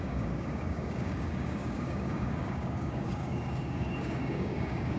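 Freight train of tank cars rolling past close by: a steady rumble of steel wheels on the rails. A faint high squeal lasts about a second from roughly three seconds in.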